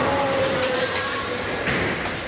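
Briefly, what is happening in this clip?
Bowling alley din: bowling balls rolling down the lanes and pins clattering as they are struck.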